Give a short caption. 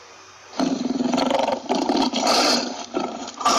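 Lion roaring.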